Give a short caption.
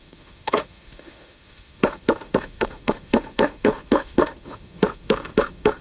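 Wooden meat mallet pounding slices of beef tenderloin flat on a wooden cutting board.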